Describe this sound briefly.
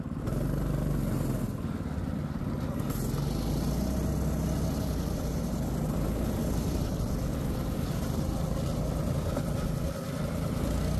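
Predator 6.5 hp single-cylinder small engine on a drift trike running steadily as the trike rides along the street.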